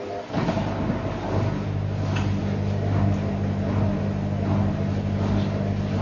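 Washing machine starting up under half a second in and running with a steady low hum that does not change in pitch, with a light click or two.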